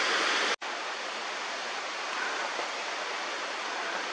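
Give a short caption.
Mountain creek cascading over rocks.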